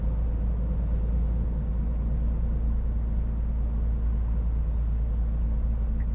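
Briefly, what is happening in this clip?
Scania S450 truck on the move, its straight-six diesel engine running at a steady cruise. Heard from inside the cab as an even low drone with road and tyre noise, and a few faint ticks.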